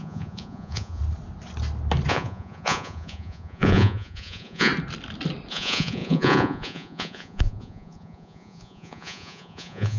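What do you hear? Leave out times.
Scattered clicks, knocks and rustling as small engine parts and hand tools are handled on a workbench. A plastic parts bag crinkles while a new part is taken out, and metal tools clack as they are picked up and set down, with a few louder knocks.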